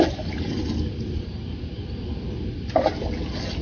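Two short splashes of water, about three seconds apart, each a quick double hit, over a steady low background rumble.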